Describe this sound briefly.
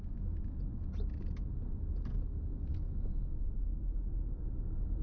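Steady low road and engine rumble heard inside the cabin of a moving car on wet pavement.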